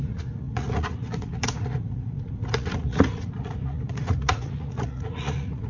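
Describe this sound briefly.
Irregular clicks, taps and rustles of a toy's plastic and cardboard packaging being handled while its twist ties are worked loose.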